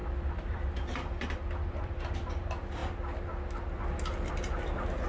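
Scattered clicks and knocks of a screwdriver working at the plastic housing of a car's cool box, in small clusters about a second in and again near the end, over a steady low rumble.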